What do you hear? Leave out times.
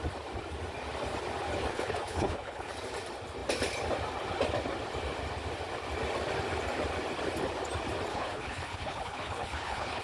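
Mumbai suburban local electric train heard from inside the carriage while running at speed: a steady rumble of wheels on the rails with a few sharp clacks from the track.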